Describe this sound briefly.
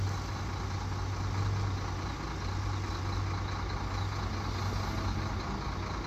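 Heavy earthmoving machine's diesel engine running steadily with a deep, even drone.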